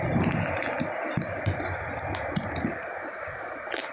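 Wind buffeting the microphone over a steady rush of heavy rain and surf, with scattered sharp taps; the buffeting eases about a second in.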